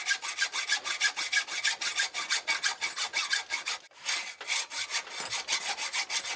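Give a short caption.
Hacksaw cutting through the metal terminal nut of a hot tub heater element: rapid, even back-and-forth rasping strokes.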